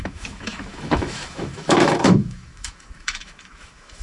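Knocks and thuds from handling gear aboard a small fishing boat, the loudest a heavy thunk about two seconds in, over a low rumble that fades out about a second in.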